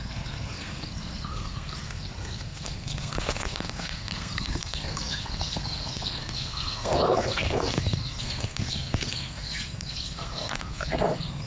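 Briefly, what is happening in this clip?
A mother dog and her puppies eating together from a metal bowl: chewing and lapping with quick runs of clicks as food and teeth hit the bowl.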